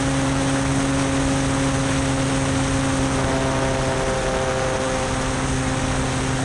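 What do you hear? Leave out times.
Electric motor and propeller of an AcroMaster RC aerobatic plane running in flight, heard from a camera on the wing: a steady drone over a hiss of rushing air.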